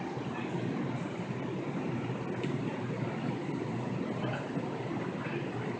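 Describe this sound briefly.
Siemens S200 light rail train in an underground station: a steady rumble.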